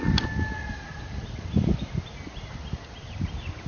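A man swallowing mouthfuls of beer from a glass mug: a series of soft, low gulps. Faint bird chirps sound in the background, and a faint steady high tone fades out in the first second and a half.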